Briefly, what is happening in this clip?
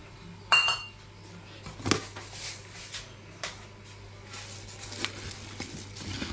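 Kitchen containers being handled in a cupboard and set down by the stove: a glass jar, a milk carton and pots give scattered knocks and clinks.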